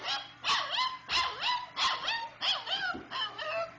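Four-week-old puppy yipping and barking in quick succession, about a dozen short high-pitched yaps, roughly three a second.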